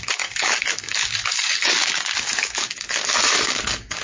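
Clear plastic wrapper on a pack of football trading cards being torn open and crinkled by hand. It is a dense run of crackles that thins out near the end.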